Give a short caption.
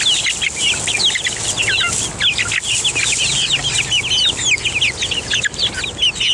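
A flock of six-week-old pullets giving a constant stream of short, high peeps and chirps as they crowd in and eat grain from a hand.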